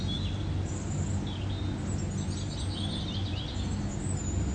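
Small birds chirping in short high trills several times, over a steady low hum.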